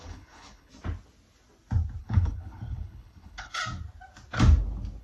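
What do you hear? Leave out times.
Glass blender jar full of salsa being handled and set onto its motor base: a few scattered knocks and low clunks.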